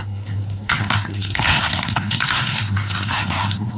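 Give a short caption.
Raw chicken pieces being kneaded by hand in a mayonnaise marinade in a plastic basin: continuous, irregular wet squelching and smacking.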